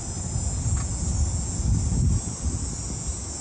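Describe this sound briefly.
Steady high-pitched insect chirring over a low rumble, with a few faint clicks of bolts and a metal backplate bracket being handled while the bolts are tightened by hand.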